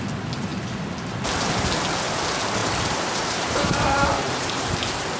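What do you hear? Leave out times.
Heavy thunderstorm rain pouring steadily, heard from under a covered shelter.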